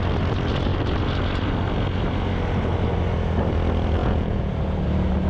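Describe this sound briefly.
Motorcycle engine running under way as the bike rides along, a steady low rumble whose note shifts slightly as it speeds up and slows, with wind and road noise.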